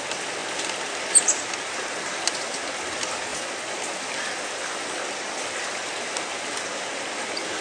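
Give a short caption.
Steady rain falling: an even hiss with scattered drip ticks.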